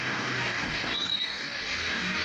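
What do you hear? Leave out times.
Road traffic going by at the crossing.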